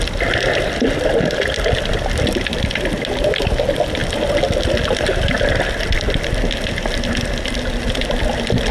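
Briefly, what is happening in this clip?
Underwater ambience recorded through a submerged camera over a coral reef: a steady, muffled water sound peppered with scattered crackling clicks.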